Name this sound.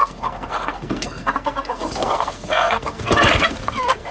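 chicken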